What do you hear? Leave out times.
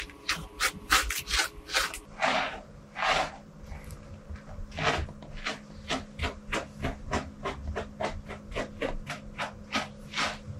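A brush stroking through a Shih Tzu's long coat.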